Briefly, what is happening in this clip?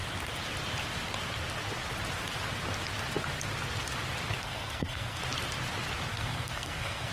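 Steady rain falling, with scattered sharp taps of drops.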